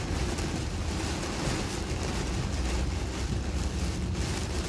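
Heavy rain on a moving car, heard from inside the cabin, over a steady low rumble of tyres and wind.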